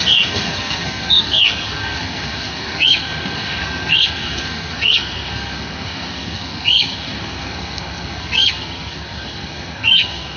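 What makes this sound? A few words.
bird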